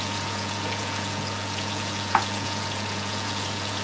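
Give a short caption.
Chickpeas and green pepper frying in ghee in a metal pan, a steady sizzle over a steady low hum, as a wooden spoon stirs them, with a few light knocks of the spoon against the pan.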